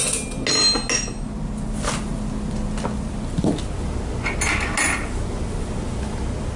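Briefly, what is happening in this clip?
Hand hammer tapping quickly on a small mild-steel bar frame held against an anvil, each strike ringing off the steel. The tapping comes in runs.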